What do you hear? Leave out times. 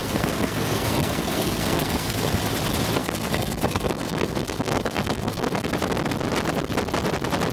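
UH-1 Huey helicopter in steady flight, heard from inside its open-doored cabin: constant engine and rotor noise mixed with wind rushing over the microphone.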